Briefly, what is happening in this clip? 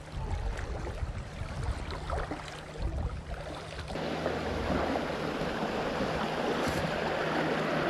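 Kayak paddle strokes dipping and splashing.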